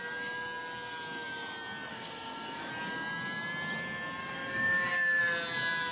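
Motor and propeller of an RC Icon A5 model seaplane in flight: a faint, steady buzzing whine whose pitch wavers gently. It swells louder about four and a half seconds in as the plane passes close.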